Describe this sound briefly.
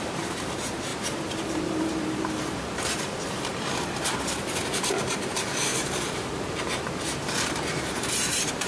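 A sheet of copper tissue foil rustling and crinkling as hands fold and crease it, with many small sharp crackles as folds are pressed.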